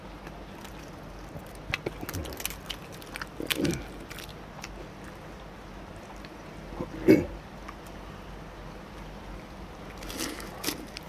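Crisp crunching and chewing of a raw napa cabbage leaf wrap, in two clusters of short crackly bites with a quieter stretch between.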